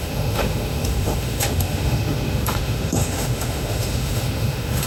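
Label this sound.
gas stove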